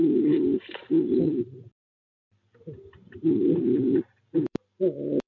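Pigeon cooing close to the microphone inside a wooden nest box: several low coos in phrases of about a second, with short pauses between them. A few sharp clicks come near the end.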